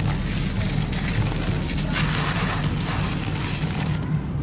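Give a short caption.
Dry, grainy sand-and-cement blocks crumbling in the hands: a continuous gritty crackle of chunks breaking apart and grains and dust pouring down.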